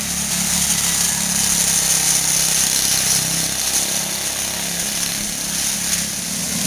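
Quarter midget race car's small single-cylinder engine running steadily as the car laps an oval track. The drone swells and eases a little as it goes round, growing louder near the end.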